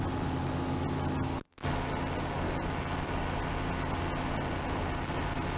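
Powered parachute's engine and propeller running steadily at cruise, heard from the pilot's seat. The sound cuts out briefly for a fraction of a second just under one and a half seconds in, then resumes unchanged.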